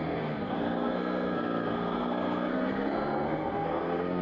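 Yamaha R1's inline-four engine under way: a short rise and fall in pitch in the first second, then a steady note that slowly climbs in pitch as the revs build.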